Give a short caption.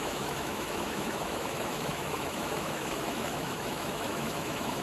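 Shallow creek riffle: water running steadily over rocks.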